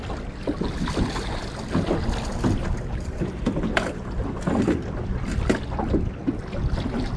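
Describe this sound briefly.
Wind buffeting the microphone and water lapping against a small aluminium boat's hull, with a few sharp knocks.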